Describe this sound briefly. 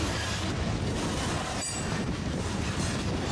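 A long freight train's cars rolling steadily past at track side, wheels clacking over the rail joints, with brief high wheel squeals several times.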